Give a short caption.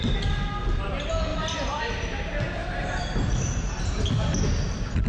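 Futsal match play on a wooden court: the ball being kicked and bouncing off the floor in short knocks, with players calling out. It all echoes through a large sports hall.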